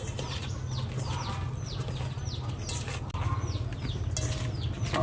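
Chicks peeping: a long string of short, high, falling peeps, about two to three a second, with a few sharp clicks among them.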